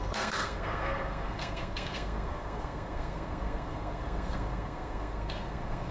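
Handling clicks and knocks from a handheld gimbal stabilizer and the small action camera being fitted to it. There is a sharp double knock about half a second in, then a few faint ticks.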